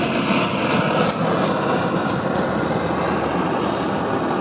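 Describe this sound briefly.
Otto Bernz plumber's furnace, a pressurized liquid-fuel burner, running with a steady rushing jet of flame.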